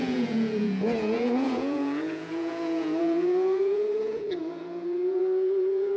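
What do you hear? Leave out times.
Rally car engine coming off the throttle for a junction.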